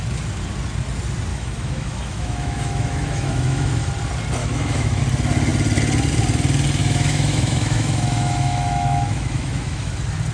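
Low rumble of a vehicle engine that swells to its loudest around the middle and then eases off.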